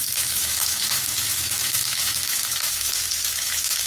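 Onions, green chillies, dry red chillies and garlic frying in hot oil in a nonstick wok: a steady sizzle dotted with many small crackles and pops.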